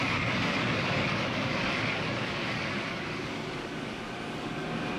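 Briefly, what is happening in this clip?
Gas turbine of a Navy hydrofoil running under power over a steady rush of water and spray.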